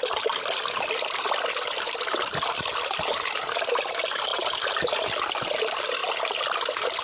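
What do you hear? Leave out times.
A shallow creek trickling and dribbling over rocks, with a few louder splashes here and there as hands dip into the water.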